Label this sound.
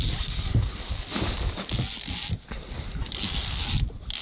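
fishing reel drag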